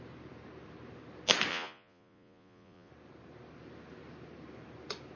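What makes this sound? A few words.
rifle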